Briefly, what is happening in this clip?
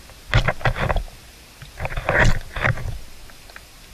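Wels catfish feeding on a bait underwater: three bursts of sharp clicks and knocks as it sucks in and mouths the bait.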